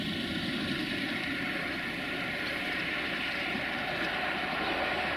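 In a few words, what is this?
drone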